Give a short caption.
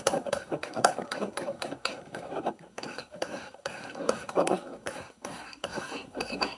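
Metal spoon stirring a thick, foamy slime mixture in a ceramic bowl, clinking and scraping against the bowl's sides in quick, irregular strokes.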